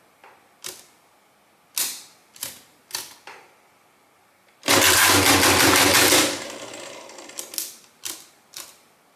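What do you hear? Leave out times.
Rheinmetall SASL electric mechanical calculator.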